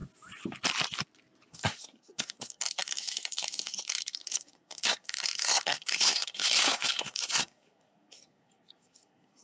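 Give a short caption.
Plastic trading-card wrappers being torn open and crinkled by hand, in two long runs of crackling with a quieter lull between them.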